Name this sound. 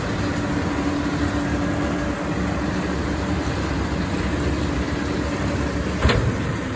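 round baler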